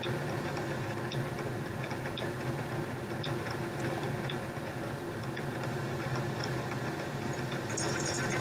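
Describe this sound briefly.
A large group of djembe hand drums played together in a steady, even rhythm of many quick strokes.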